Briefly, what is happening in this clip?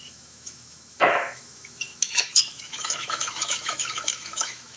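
Wire whisk rattling and scraping rapidly against the inside of a copper saucepan, stirring butter cubes into hot caramel sauce.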